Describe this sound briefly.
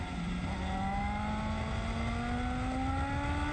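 Motorcycle engine running under way.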